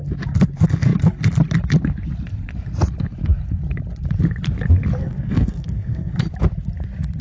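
Muffled water sound heard by a submerged camera: a low churning rumble of moving water with frequent short bubble pops and clicks.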